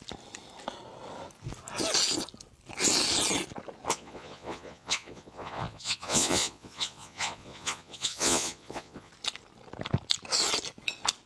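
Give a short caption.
Close-miked eating of sauce-glazed braised meat on the bone: biting and chewing.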